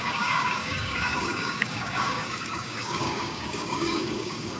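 Milk squirting in streams from a cow's teats into a steel bucket during hand-milking, a steady splashing. Two short ticks sound, about two seconds in and near the end.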